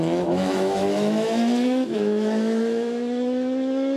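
Race car engine revving hard as it accelerates away out of a hairpin, pitch climbing steadily, with one quick upshift about two seconds in before it climbs again.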